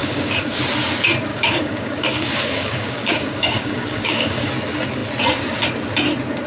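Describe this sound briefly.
Diced carrot, corn and peas frying in a wok with a steady quiet sizzle.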